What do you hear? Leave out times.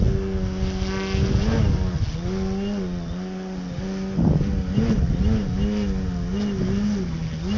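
Pilot RC 60-inch Laser aerobatic RC plane's motor and propeller, its tone wavering up and down in pitch through the aerobatics, over heavy wind rumble on the microphone.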